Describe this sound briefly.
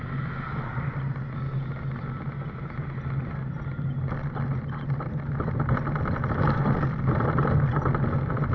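A scooter running along a paved path: a steady hum and rattle.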